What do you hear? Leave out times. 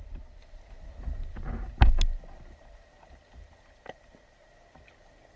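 A GoPro's underwater housing being jostled on the rocky seabed.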